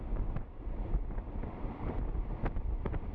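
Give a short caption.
Diesel passenger train running at speed, heard from inside a carriage: a steady low rumble with many short knocks and rattles, and wind buffeting the microphone.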